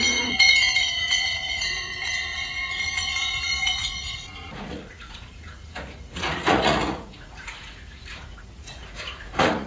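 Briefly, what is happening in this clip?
Cowbells on grazing cattle clanging at several pitches.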